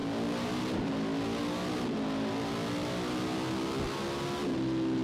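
Honda CB500 parallel-twin engine in a full-throttle power run on a motorcycle dyno, the revs climbing steadily under load; about four seconds in, the throttle is shut and the revs begin to fall.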